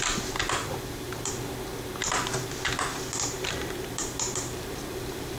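Irregular clicking at a computer: a dozen or so sharp clicks spread unevenly, over a faint low steady hum.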